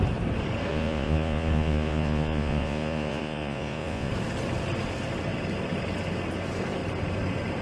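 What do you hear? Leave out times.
Wind buffeting the microphone in gusty low rumbles, with a faint steady mechanical hum underneath.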